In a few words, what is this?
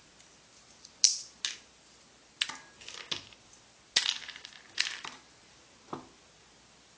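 plastic bag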